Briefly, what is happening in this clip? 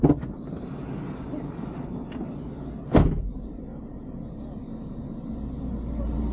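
Door clicks, knocks and clunks from a Wuling Hongguang van as its door is opened and someone gets out.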